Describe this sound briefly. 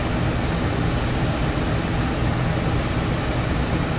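Spray-painting equipment running steadily during a final paint coat on a boat hull: a constant motor hum under an even hiss of spraying.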